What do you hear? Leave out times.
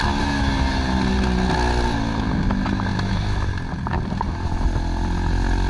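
Onboard sound of a motorcycle at racing speed: the engine revs rise and fall repeatedly, breaking off sharply at each gear change, over steady wind rush.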